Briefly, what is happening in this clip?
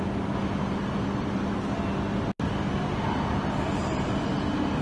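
Steady hum and whir of a standing E5 series shinkansen train and the platform around it, with a low hum running underneath.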